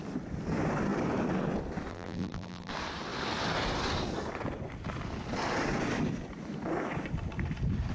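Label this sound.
skis on snow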